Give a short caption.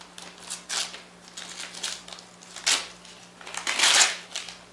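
Gift-wrapping paper crinkling and tearing in irregular bursts as a present is unwrapped by hand.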